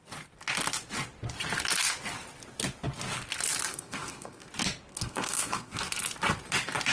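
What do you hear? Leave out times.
Bead-filled crunchy slime being kneaded, pressed and stretched by hand, crackling and clicking in irregular bursts, with a couple of quiet pauses between handlings.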